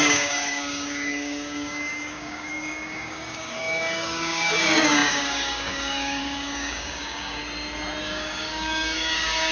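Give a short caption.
Control-line aerobatic (F2B stunt) model plane's engine and propeller running steadily as the plane circles on its lines.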